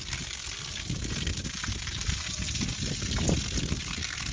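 Water jetting from a hose and splashing onto a freshly poured concrete roof slab, a steady rush and spatter, wetting the concrete to cure it.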